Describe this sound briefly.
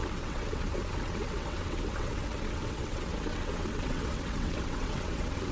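Steady rush of running water, like a stream or small waterfall.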